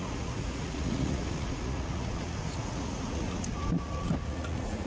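Steady background rumble like street traffic. About four seconds in there are two sharp knocks close together, with a short high beep.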